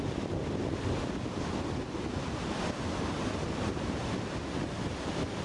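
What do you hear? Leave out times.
Choppy sea waves breaking and washing onto the shore, with wind blowing across the microphone. The surf rises and falls in level as the waves come in.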